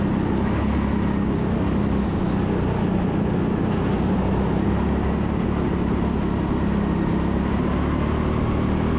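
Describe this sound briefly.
Rental go-kart engine running at racing pace, heard from the driver's seat, its pitch rising and falling gently with the revs through the corners.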